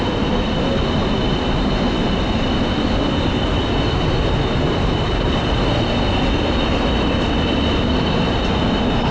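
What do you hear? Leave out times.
Steady low rumble and hum of an underground railway-station concourse, with a faint steady high whine over it.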